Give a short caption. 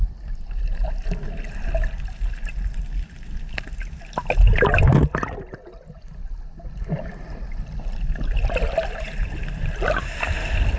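Water sloshing and gurgling around a camera held just below the surface in shallow water, heard muffled as if underwater.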